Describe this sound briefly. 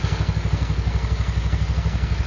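BMW C400X scooter's single-cylinder engine idling steadily, with a few faint ticks.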